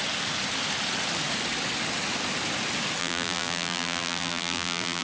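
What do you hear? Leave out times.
River water running steadily, a constant rushing hiss of flowing water.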